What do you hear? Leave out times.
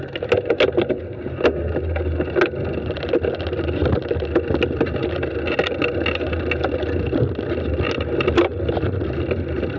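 Mountain bike descending a dirt singletrack at speed: a steady rushing noise with frequent sharp clicks and rattles as the bike runs over the rough trail.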